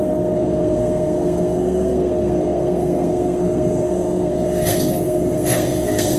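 Cat 311 excavator's diesel engine and hydraulics running steadily, heard from inside the cab, with a steady whine over the low drone. A few short sharp clatters come about four and a half and five and a half seconds in.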